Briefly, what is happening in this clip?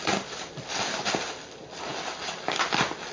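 Plastic bubble wrap crinkling and rustling as a dog treads on it and noses into it, with many sharp pops of bursting bubbles at irregular intervals.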